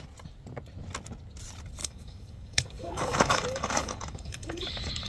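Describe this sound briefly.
Cellophane wrapping crinkling, with small clicks and taps as craft pieces are handled on a table.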